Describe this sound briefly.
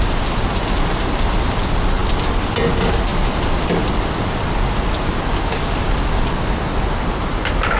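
Spaghetti sizzling in a hot frying pan as it is tossed and stirred with a wooden utensil, with a sharp clack of the utensil against the pan.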